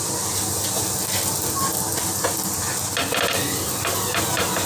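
Butter sizzling faintly in a flat pan under burger buns being toasted, with scattered short crackles and pops starting about two and a half seconds in.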